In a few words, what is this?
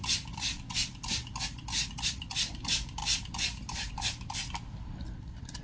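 spray bottle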